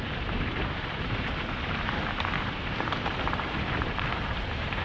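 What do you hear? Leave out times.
Wind buffeting the helmet-mounted camera's microphone on a fast mountain-bike descent, a steady low rumble, with tyres crunching over loose gravel and the bike rattling in scattered small clicks.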